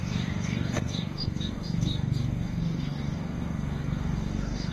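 Small songbirds chirping in short, scattered calls, busiest in the first half, over a steady low hum, with one sharp click about a second in.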